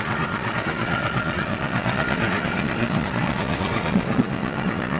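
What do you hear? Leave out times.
Two passenger trains passing each other at close range: coaches rolling by with a steady clickety-clack of wheels over rail joints and a low rumble.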